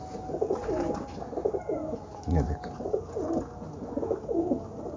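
Domestic pigeons cooing in a loft, their low warbling coos overlapping one another, with a brief low thump near the middle.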